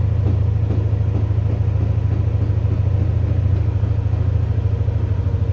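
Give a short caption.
A motor running steadily off-screen: a low, even drone with faint steady tones above it and no change in pace.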